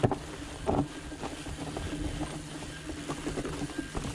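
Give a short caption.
Trek Farley fat bike being ridden over a trail: tyres rolling with a steady low hum under a rushing noise, and a few sharp knocks and rattles from the bike over bumps.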